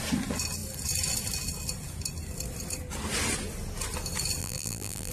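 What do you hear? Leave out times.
Hands crushing and crumbling dry, dusty sand packed in a small round dish, giving an irregular gritty crunching and scraping with many small crackles.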